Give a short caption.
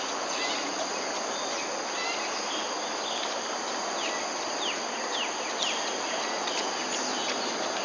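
Insect chorus: several high, steady, unbroken tones layered over a constant background noise.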